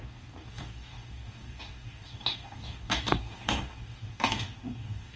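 A British Shorthair cat in heat rolls on the carpet and grips and rubs a wooden bench leg, making scattered soft ticks and scratches of claws on carpet and wood. They are busiest about halfway through, over a steady low hum.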